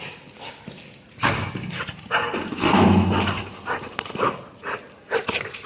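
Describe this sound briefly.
A dog's claws clicking and scrabbling on a concrete floor as it runs and pounces on a stuffed toy. The clicks are irregular.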